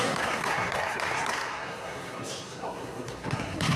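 A volleyball striking the floor and hands in a large sports hall: several sharp, echoing thumps over crowd chatter, with a sudden louder burst of noise near the end as play starts.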